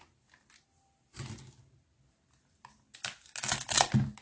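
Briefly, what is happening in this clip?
Hook-and-loop (velcro) fastenings ripping apart as a toy knife separates the halves of plastic toy fruit and vegetables, in several short rasping bursts, with light clicks and clatter of plastic pieces and the plastic knife between them.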